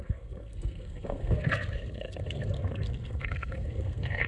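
Muffled underwater sound picked up by a camera in its waterproof housing: a steady low rumble of moving water with a few short bubbling gurgles. It cuts off abruptly near the end.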